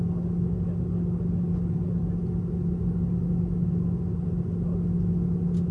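Steady cabin drone inside a Boeing 717 with its Rolls-Royce BR715 turbofans running: an even rush of noise over a strong steady low hum, with a couple of faint clicks near the end.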